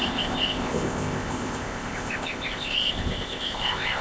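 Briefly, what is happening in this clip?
Busy city street ambience: a steady hum of traffic and passers-by, with repeated bursts of high bird chirping.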